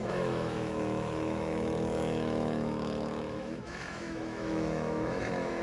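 A car engine held at high revs as the car spins doughnuts with its rear tyres spinning; the revs dip briefly about four seconds in and again a second and a half later, then climb back.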